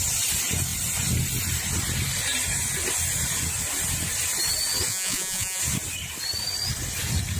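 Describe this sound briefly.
Steady rush of a stream and small waterfall, mixed with onions and whole spices frying in a large aluminium pot and a metal skimmer scraping and stirring against the pot.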